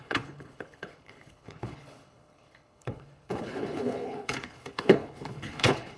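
Two halves of a Cooper SK2000 HDPE plastic helmet shell being handled and slid together. A string of sharp plastic clicks and knocks, then a rough scraping as one shell rubs into the other, with two louder knocks near the end.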